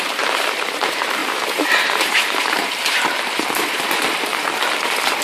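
Steady patter of falling water drops on the wet, hail-covered yard, with scattered sharper drips.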